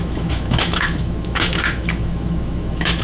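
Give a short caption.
Spray bottle spritzing acetone onto wet epoxy resin.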